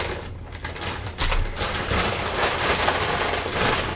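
Clear plastic bags rustling and crinkling as the yarn skeins wrapped in them are handled and set down on a table, an irregular crackle with a short lull near the start.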